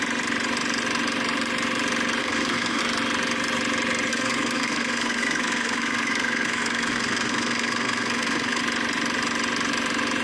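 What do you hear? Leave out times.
A steady mechanical hum with fixed pitches and an even level that never changes.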